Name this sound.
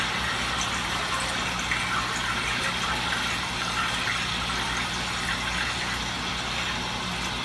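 water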